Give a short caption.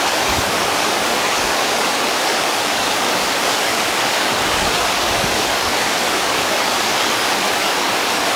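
Waterfall pouring into a rock pool: a steady, unbroken rush of falling water.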